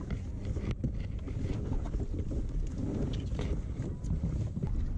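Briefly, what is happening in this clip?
Wind buffeting the kayak-mounted camera's microphone as a rumbling rush.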